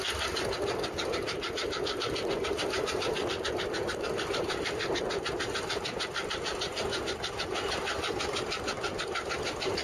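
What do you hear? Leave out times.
Steam traction engine's exhaust chuffing in a rapid, even beat, working under load pulling a plow.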